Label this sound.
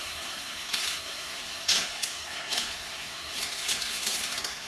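robot vacuum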